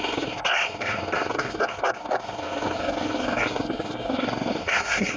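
Golf cart's small engine running with a steady drone. Several brief, loud squeals sweep up or down in pitch over it.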